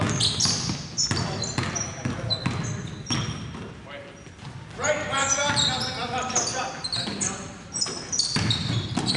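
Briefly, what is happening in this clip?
Live basketball play in a gymnasium: the ball bouncing on the hardwood floor, with players' indistinct shouts and calls echoing in the hall.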